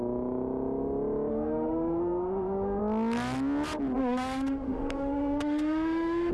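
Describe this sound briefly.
Motorcycle engine ridden hard with the dB killer taken out of its exhaust.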